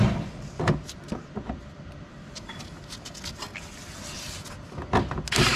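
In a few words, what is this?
impact driver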